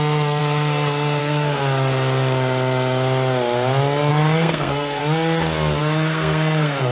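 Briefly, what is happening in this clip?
Husqvarna quad's engine running under way, its buzzing pitch rising and falling as the rider accelerates and eases off.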